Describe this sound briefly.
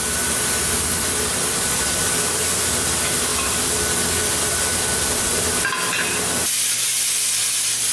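Plasma cutter cutting steel plate.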